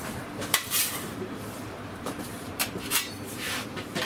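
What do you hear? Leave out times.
Long-handled metal pizza peel scraping and knocking against a floured marble counter and the oven floor, about ten short scrapes and clacks, as dough discs are scooped up and slid into a wood-fired oven. A steady low hum runs underneath.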